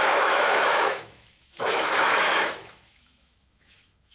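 Water gushing from a braided flexible hose into a bucket in two bursts, each a second or so long, as the newly fitted shut-off valve is opened and shut on the restored water supply.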